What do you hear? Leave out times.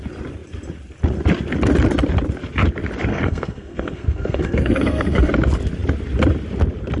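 Mountain bike riding over a rough dirt singletrack, heard from a camera on the bike or rider: tyres crunching on dirt and gravel, with irregular knocks and rattles of the bike over bumps.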